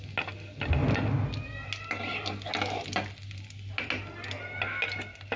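Cumin and ajwain seeds sizzling in hot oil in a steel kadhai, with a steel spoon clinking and scraping against the pan and a plate as the seeds are tipped in and stirred; a dull thump about half a second in.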